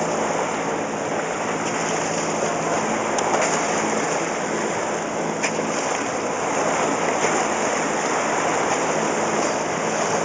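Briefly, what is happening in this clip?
Steady rush of sea water churning along a moving motor-sailboat's hull, with a faint steady low hum from the boat's engine underneath.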